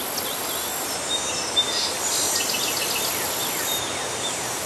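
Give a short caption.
Outdoor nature ambience.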